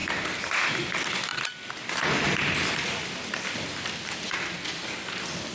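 Scattered knocks, taps and thumps as props are handled and set down on a hollow stage riser, over a murmur of voices in a large hall, with a brief louder burst of noise about two seconds in.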